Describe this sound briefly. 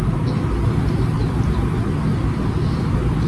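A steady low rumble throughout, with a few faint soft clicks from closed-mouth chewing of sushi.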